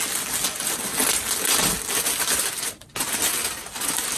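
Clear plastic packaging bag crinkling and rustling as a folded T-shirt is handled and unwrapped, with a sharp, louder crinkle about one and a half seconds in.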